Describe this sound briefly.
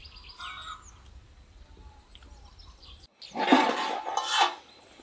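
Outdoor farmyard ambience: small birds chirping and chickens calling.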